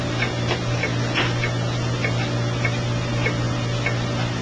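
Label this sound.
hum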